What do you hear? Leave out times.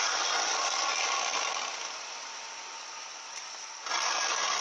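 Ford BA XR8's V8 running at a standstill, heard from underneath close to its BTR four-speed automatic transmission, with the transmission's grumbling noise in it. The owner suspects a failed planetary gear set.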